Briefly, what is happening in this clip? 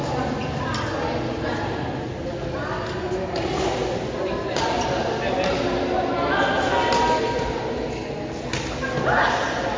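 Badminton rally.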